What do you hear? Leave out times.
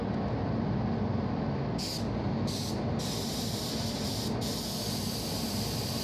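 Gravity-feed automotive paint spray gun hissing as it sprays.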